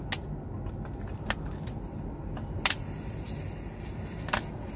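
Four short sharp clicks, a second or more apart, from a squeeze bottle of soapy water and a sponge being handled at the fittings of an aircraft crew oxygen cylinder during a soap-bubble leak check. A steady low background rumble runs underneath.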